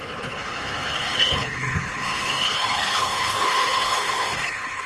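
Milling machine spindle running with a 1/2-inch end mill cutting into cherry wood, counterboring a hole for a nut: a steady motor whine over a cutting hiss, and the hiss breaks off briefly twice.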